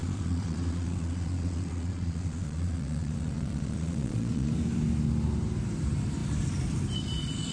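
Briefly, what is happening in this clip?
A column of motorcycles, cruisers and touring bikes among them, riding past at low speed, their engines running together in a steady low drone.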